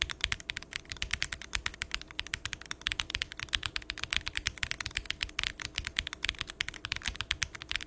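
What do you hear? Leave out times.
Typing on an AKKO ACR Pro Alice Plus mechanical keyboard with lubed Akko Crystal switches, a PC plate, case foam and ASA keycaps. Lighter, sparser keystrokes with short pauses come first.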